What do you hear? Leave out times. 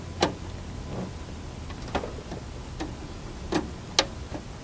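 Hand screwdriver driving the power supply's mounting screws into the back of a PC case: about a dozen light, irregular clicks and ticks.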